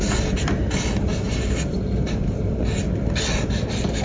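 Sharpie fine-point marker drawing on paper: a run of short scratchy strokes that start and stop every fraction of a second, with brief pauses between them.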